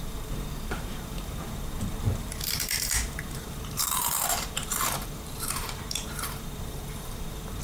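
Crunchy puffed snack sticks being bitten and chewed, with sharp cracks about three seconds in followed by two rounds of crunching chewing.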